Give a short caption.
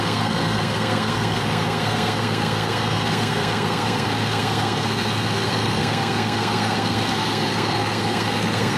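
Claas Lexion 480 combine harvester running steadily while cutting spring barley, a continuous machine drone that grows gradually louder.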